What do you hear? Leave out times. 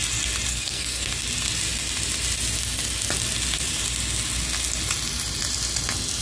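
Shrimp sizzling in oil in a hot frying pan: a steady high hiss with scattered sharp pops of spitting oil.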